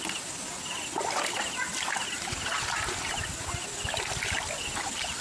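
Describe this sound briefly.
Hands groping and splashing in shallow muddy water: irregular sharp splashes and slaps.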